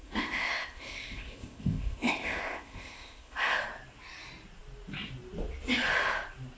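A woman breathing hard from exertion, with about six short, heavy breaths spaced a second or so apart, faint.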